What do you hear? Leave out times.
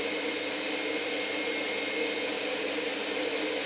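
Stand mixer motor running steadily with a constant whine, its whisk beating egg yolks for hollandaise as very hot browned butter is ladled in.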